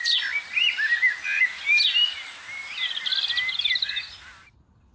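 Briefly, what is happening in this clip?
Several birds chirping and singing, with quick rising calls and a trill.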